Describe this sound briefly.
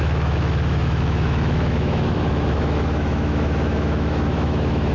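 Small single-engine light airplane's piston engine and propeller running steadily in flight, heard inside the cabin as a loud, constant low drone.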